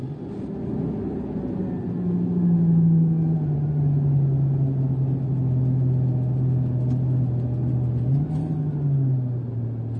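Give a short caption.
Diesel engine of a SANY STC800S 80-tonne mobile crane, heard from inside the cab while driving. The engine note rises and falls several times as it accelerates and eases off.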